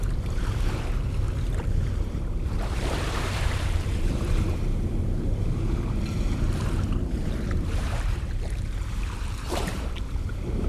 Neutral Bay, NSW - Neutral Bay Wharf Beach
Recorded using a pair of DPA 4060s and Earthling Designs custom preamps into an H6 Handy Recorder